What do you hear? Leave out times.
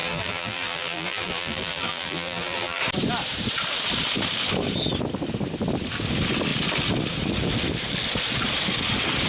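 Wind buffeting the microphone and water rushing past the hull of a sailing yacht under way, an uneven, gusting hiss.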